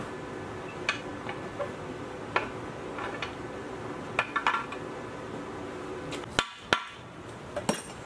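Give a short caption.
Metal tools and parts knocking and clinking against a scrapped diesel engine as it is pried apart by hand: scattered sharp knocks, some with a brief metallic ring.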